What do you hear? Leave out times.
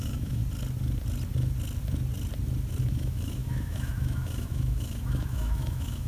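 Cat purring steadily, a low continuous rumble close to the microphone, while a litter of young kittens nurses at her belly.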